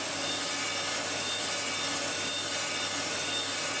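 AMC 1500H crankshaft grinder's abrasive wheel grinding a steel main journal of a Chevrolet 305 crankshaft, a steady, even grinding noise over a low machine hum. It is the roughing pass, with the wheel slowly traversing to clean up the journal's radiuses and walls before the final size.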